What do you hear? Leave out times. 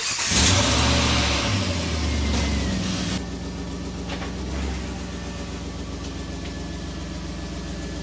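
A few light clicks and knocks.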